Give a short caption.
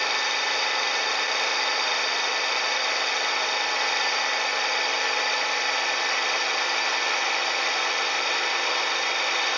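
Hydraulic press pump motor running with a steady whine as the ram presses down on bags of Skittles.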